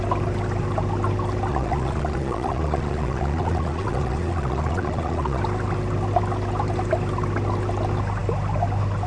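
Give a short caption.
Steady underwater ambience: a faint crackling, fizzing water noise over a low steady hum.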